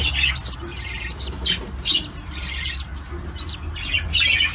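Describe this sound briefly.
Budgerigars chirping and chattering: a continuous run of short, quick, irregular chirps, over a low rumble.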